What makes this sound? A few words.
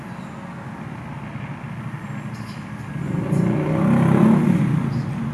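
rumble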